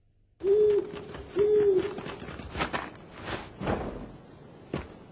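An owl hooting twice, two short hoots about a second apart, then faint rustling and a few soft knocks.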